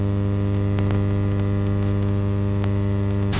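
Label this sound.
mains hum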